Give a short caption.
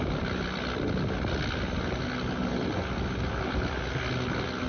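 Passenger train running at speed, heard from an open carriage window: a steady rumble of the train on the rails with wind buffeting the microphone.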